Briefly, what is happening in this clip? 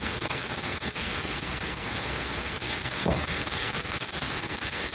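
Floured herring roes frying gently in oil in a pan: a faint, steady sizzle with small crackles, the oil only moderately hot.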